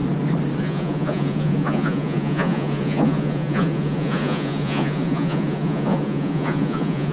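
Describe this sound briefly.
Small, irregular clicks and ticks of braided fishing line and a metal bead-chain snap being handled while a Palomar knot is tied, over a steady low hum.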